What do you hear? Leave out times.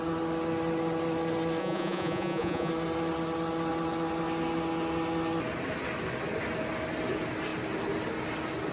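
Plastic pelletizing line running: a steady machine hum with several steady motor tones, changing abruptly a few times as different parts of the line are heard.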